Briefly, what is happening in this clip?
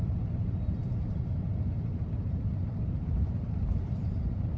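Isuzu U-LV large city bus with a Fuji Heavy Industries 7E body under way, heard from inside the passenger cabin: a steady low engine and road rumble, with a few faint clicks now and then.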